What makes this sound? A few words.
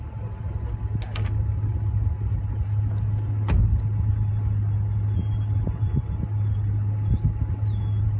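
vehicle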